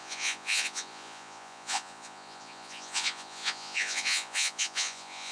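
Glass vodka bottle being handled and its plastic screw cap twisted by hand: a run of sharp clicks and scrapes, thickest between about two and a half and four and a half seconds in.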